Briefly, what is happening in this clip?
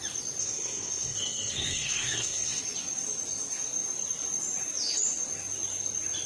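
Wild birds chirping and trilling over a steady high-pitched insect buzz.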